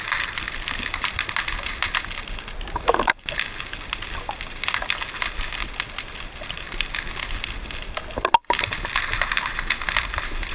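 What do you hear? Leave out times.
Underwater sound from an action camera's housing.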